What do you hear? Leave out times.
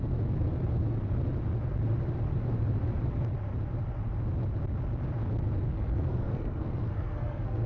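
Steady, loud low rumble with a hiss above it: wind buffeting an outdoor webcam microphone, no bird calls.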